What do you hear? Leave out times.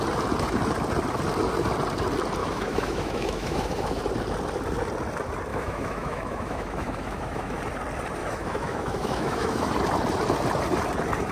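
Water gushing steadily from a large outlet pipe and splashing into a stone pool.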